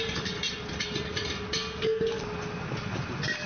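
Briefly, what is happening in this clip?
Steel LPG gas cylinders rolled on their bottom rims across asphalt: a grinding rumble full of clanks and knocks.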